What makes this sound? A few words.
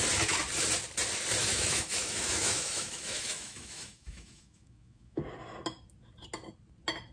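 water tap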